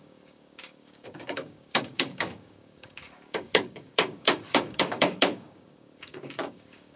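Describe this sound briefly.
Hammer driving nails into wooden floorboards, in irregular runs of quick blows with pauses between.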